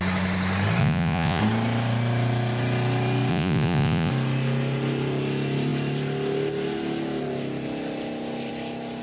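A diesel drag-racing truck's engine running hard on a drag strip. Its note rises about a second in, then holds steady and slowly fades as the truck pulls away down the track.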